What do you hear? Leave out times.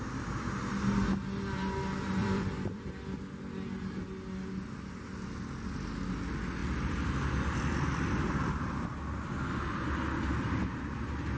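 Loaded mineral hopper wagons rolling slowly past on the rails.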